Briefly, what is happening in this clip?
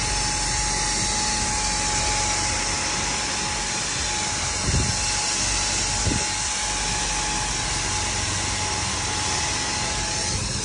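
Handheld electric paint sprayer running steadily, a constant motor whine over the hiss of the liquid wrap coating being atomised onto a car's body panel.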